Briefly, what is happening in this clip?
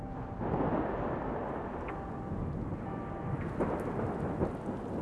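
Thunder rumbling over steady rain.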